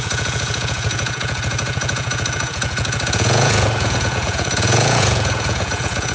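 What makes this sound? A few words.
ATV engine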